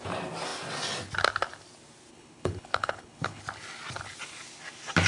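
Objects handled on a tabletop: a heavy desk tape dispenser is slid away and a roll of duct tape is set down, with rustling, scraping and several small knocks, and one louder knock near the end.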